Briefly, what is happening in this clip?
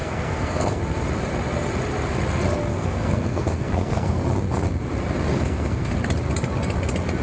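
Engines of many motorcycles running at low speed in slow, crowded traffic, a steady low sound with no single event standing out.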